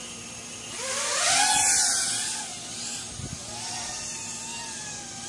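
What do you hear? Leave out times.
Micro brushless quadcopter with Emax RB1306 4000 kV motors whining in flight, its pitch wavering up and down with throttle.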